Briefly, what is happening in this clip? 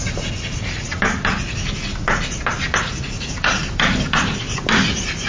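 Chalk writing on a blackboard: a faint string of irregular taps and scratches as the chalk strikes and drags across the board.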